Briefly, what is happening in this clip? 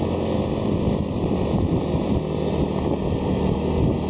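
Motorcycle engine running steadily at cruising speed, heard from on board, with road noise.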